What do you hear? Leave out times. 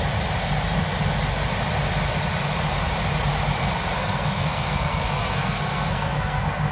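LNER Azuma passenger train passing at speed, a steady rumble of wheels and carriages on the track.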